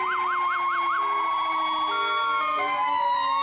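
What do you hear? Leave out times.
Several fire engine sirens sounding at once and overlapping, some in a fast yelp and others in a slow rising-and-falling wail.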